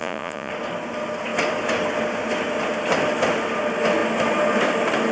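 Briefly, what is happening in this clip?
British Rail Class 87 electric locomotive and its coaches passing at speed, wheels clicking sharply over the rail joints above a steady rushing noise and a hum, getting louder as the train comes by.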